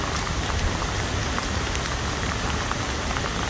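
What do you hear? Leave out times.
Steady rain falling, an even hiss with scattered small ticks of drops.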